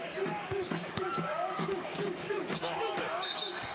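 Basketball dribbled on a hardwood arena court, a run of bounces, with short squeaks and arena crowd voices behind.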